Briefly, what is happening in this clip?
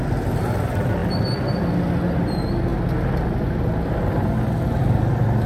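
Busy street traffic noise: vehicle engines running in a steady low rumble, with a few faint short high tones over it.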